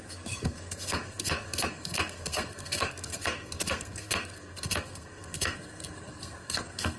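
Chef's knife slicing through a white onion and striking a wooden cutting board: sharp, regular knocks about two a second, with a short pause a little past the middle.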